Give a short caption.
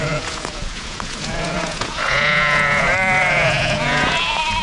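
A flock of sheep bleating, many overlapping wavering calls near and far.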